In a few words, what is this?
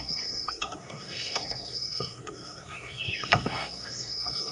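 crow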